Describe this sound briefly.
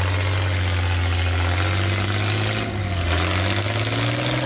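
Farmall 460 tractor engine running hard under load as it pulls a weight-transfer sled.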